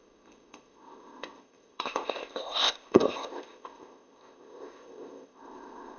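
Metal mounting brackets and tools clinking and clattering against a blower motor's steel housing as the brackets are fitted on. A few light ticks, then a burst of clattering about two seconds in, with the loudest clank a little after three seconds, then quieter handling.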